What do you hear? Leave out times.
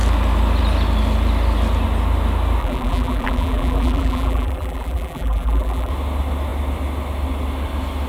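Diesel shunting locomotive's engine running under power as the locomotive moves off along the yard tracks.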